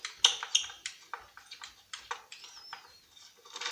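Screwdriver working screws out of an old Sony turntable's base: a quick, irregular run of short clicks and scrapes of metal on metal, with a louder scrape near the end.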